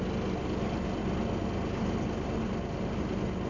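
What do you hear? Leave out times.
Hanta MS-40BIT truck-mounted anti-freeze spreader running on its Hino truck, with the conveyor drum and its drive chains turning: a steady, even mechanical drone of diesel engine and spreader drive.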